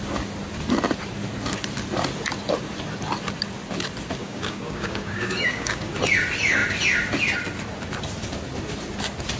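Long-tailed macaque biting and chewing a green bean pod close to the microphone: faint, irregular crunching clicks. About six seconds in, a bird gives a short run of quick falling chirps in the background.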